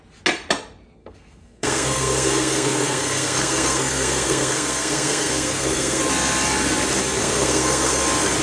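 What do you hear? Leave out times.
Two sharp clicks.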